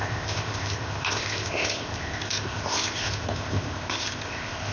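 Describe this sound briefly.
Slotted spatula stirring and scraping taro cubes in a kadai, with a few sharp knocks of the spatula against the pan over a faint sizzle of frying oil. A steady low hum runs underneath.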